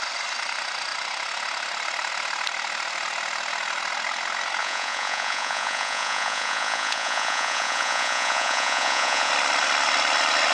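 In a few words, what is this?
tractor engine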